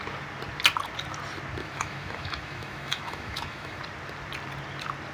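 Close-up chewing of cilok, chewy tapioca-flour balls in sauce, with short wet mouth clicks and smacks scattered through; the sharpest comes about a second in.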